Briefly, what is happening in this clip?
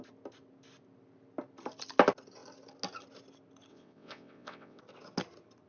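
Plastic and metal parts of an exhaust fan clicking, knocking and scraping as it is taken apart by hand.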